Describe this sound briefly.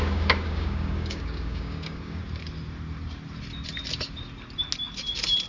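A knife scraping the scales off a tilapia in short, irregular scratchy strokes.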